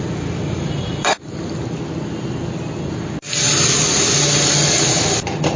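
Water poured from a vessel into a cooking pot of brinjals, a steady splashing hiss lasting about two seconds from halfway through. Before it, about a second in, a single sharp click.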